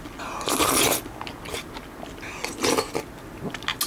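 A person slurping instant ramyeon noodles and broth from a bowl held to the mouth: two loud slurps in the first second, then chewing with small clicks and a shorter slurp near the end.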